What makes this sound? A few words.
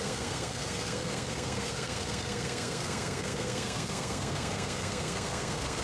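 corn thresher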